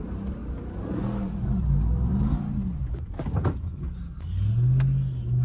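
Supercharged V8 of a Ram TRX pickup heard from inside the cab while driving on a rough forest track, its revs rising and falling and then rising again and holding near the end, over a low rumble. A few knocks come about halfway through.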